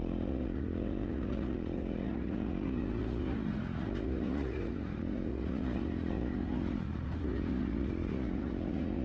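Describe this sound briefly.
Dirt bike engine revving up and down as the bike is ridden along a trail, with the throttle opening and closing.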